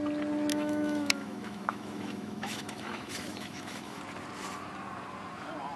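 A radio-controlled model floatplane's motor drones steadily in the air, then is throttled back about one and a half seconds in: the pitch sags and it goes quieter and lower, as if setting up to land.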